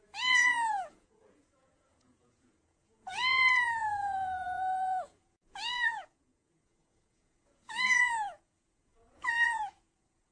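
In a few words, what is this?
cat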